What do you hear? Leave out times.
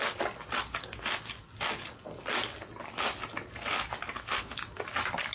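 A person chewing cabbage kimchi close to the microphone: a steady run of crisp crunches and wet mouth sounds.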